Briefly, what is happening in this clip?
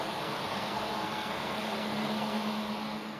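A steady machine noise, a loud hiss with a few faint humming tones.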